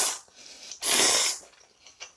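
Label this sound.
noodle slurping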